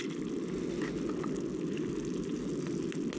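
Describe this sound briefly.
Camping gas stove burner running with a steady low rush under a pot of food.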